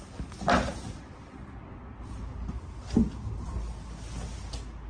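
Clothes being handled out of a box: faint rustling of fabric, with a sharp knock about a second in and a softer knock about three seconds in.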